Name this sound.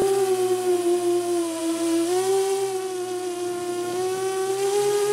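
drone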